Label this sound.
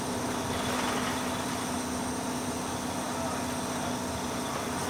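bus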